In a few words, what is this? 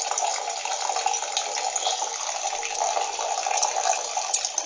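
water tap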